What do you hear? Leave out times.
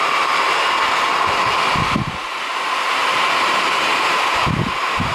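Handheld hair dryer running continuously with a steady airy whine.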